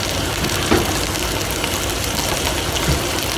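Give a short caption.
Venison shoulder roast searing in hot olive oil in a Dutch oven.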